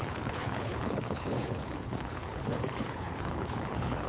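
Steady rain falling on an umbrella held overhead and on wet paving: a dense, even hiss full of small drop ticks.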